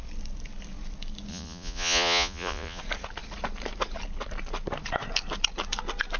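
Close-miked wet eating sounds: chewing, lip-smacking and sucking sauce-coated lamb meat off the fingers, a quick run of small sticky clicks, with a brief rush of noise about one and a half seconds in.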